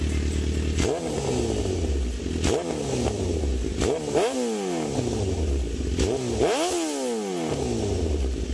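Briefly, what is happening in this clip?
2008 Suzuki GSX-R1000's inline-four engine, fitted with racing coil packs, running through an aftermarket muffler and blipped repeatedly: about ten quick revs, each rising sharply and falling back to idle.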